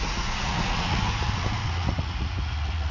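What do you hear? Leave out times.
Cabin noise of a BMW 335xi's turbocharged 3.0-litre inline-six accelerating hard, with steady wind and road noise.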